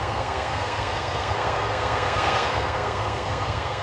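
Steady distant drone of a combine harvester running in a cornfield: an even, low engine rumble with a faint steady whine over it.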